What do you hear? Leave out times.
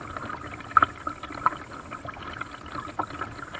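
Lake water lapping and splashing against the hull of a small paddle boat, in many small irregular splashes.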